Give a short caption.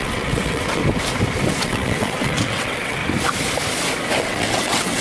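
Wind buffeting the microphone: a loud, rough, steady rumble, with a few scattered knocks from the camera being handled.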